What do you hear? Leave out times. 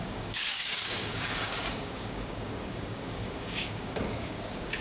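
Damp foundry molding sand being tipped into a casting flask and worked by hand.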